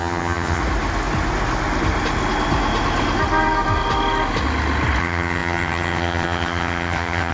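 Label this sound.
motor grader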